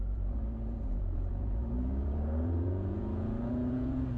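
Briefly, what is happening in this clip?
Volkswagen Beetle's 2054cc stroker air-cooled flat-four on twin Weber IDF 44 carburettors, heard from inside the cabin as the car pulls away and accelerates through the gears. The engine pitch climbs, holds steady at a cruise.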